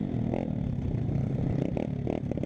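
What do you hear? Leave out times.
Pit bike's single-cylinder four-stroke engine being ridden hard, its pitch rising and falling again and again as the throttle is opened and closed and the gears change.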